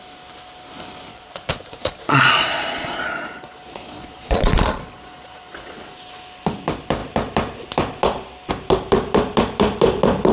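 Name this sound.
knocking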